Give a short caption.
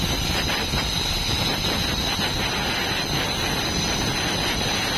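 Handheld Bosch cutter running steadily as its blade cuts a groove through laminate-topped plywood, with a constant high motor whine over the grinding of the cut.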